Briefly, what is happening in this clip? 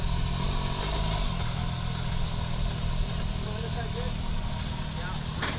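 Can-Am Maverick X3 side-by-side's turbocharged three-cylinder engine running steadily at idle.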